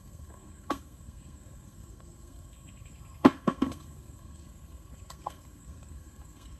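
Snails dropped into a plastic bucket: one sharp knock about half a second in, then three quick knocks about three and a half seconds in. Under them a steady low outdoor rumble and a thin, high insect trill.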